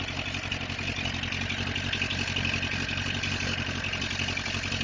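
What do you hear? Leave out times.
Allis-Chalmers C farm tractor's four-cylinder gasoline engine running steadily at idle after a hand-crank start.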